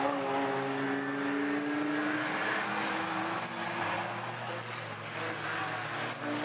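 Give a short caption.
Several Nissan Micra banger race cars' engines running hard round the oval, their pitch rising and falling as they accelerate and lift off, with more than one engine heard at once.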